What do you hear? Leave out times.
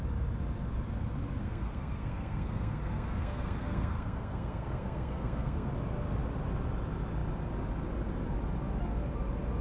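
Steady city street noise.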